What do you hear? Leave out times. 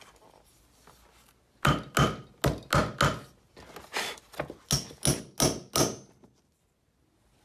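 Hammer blows on a rivet setter, hand-setting number 9 solid copper rivets and burrs through saddle leather: sharp metallic strikes in quick runs of three to six.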